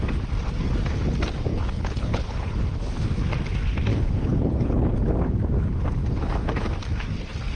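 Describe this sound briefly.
Wind rushing over the microphone and the rumble and rattle of a mountain bike riding a rough trail, with frequent small knocks and clatters.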